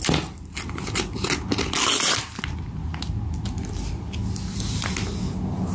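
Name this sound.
cheese wrapper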